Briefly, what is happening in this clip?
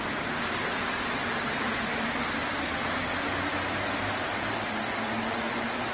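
Montreal Metro rubber-tyred train pulling away, its motor whine rising in pitch over a steady rumble.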